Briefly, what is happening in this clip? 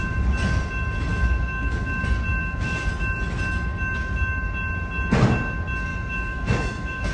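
Freight train rolling slowly past.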